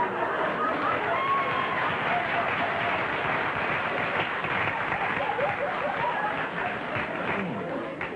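Large studio audience laughing, with applause mixed in, at a steady level.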